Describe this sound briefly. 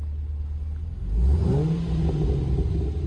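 A Holden Commodore VF SS-V ute's V8 engine and exhaust idling steadily.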